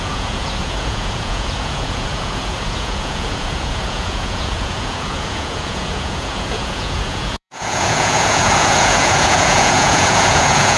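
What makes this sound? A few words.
waterfall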